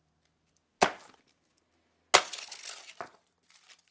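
Sledgehammer blows smashing the broken remains of a Samsung PS-WJ450 subwoofer on concrete: one hit about a second in, a second hit about a second and a half later that sets off a clatter of scattered fragments.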